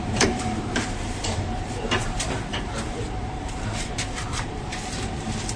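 Irregular sharp clicks and light taps, about two or three a second, over a steady low hum and a faint steady tone.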